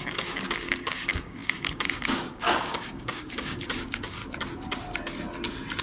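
Plastic trigger spray bottle being worked by hand: irregular plastic clicks and rattles from the trigger, with a short hiss of spray about two seconds in.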